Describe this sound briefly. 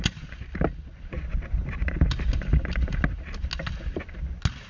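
Wind buffeting the microphone in a steady low rumble, with many sharp cracks and knocks scattered irregularly through it.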